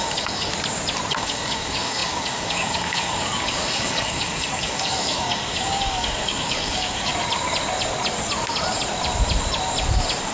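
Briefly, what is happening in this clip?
Birds chirping and calling over a steady outdoor background hiss, with a few sharp clicks.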